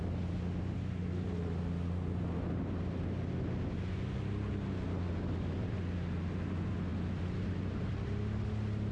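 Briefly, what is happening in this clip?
Jet ski engine running steadily at speed, a droning hum with a slight wavering in pitch, under heavy wind on the microphone and rushing water spray.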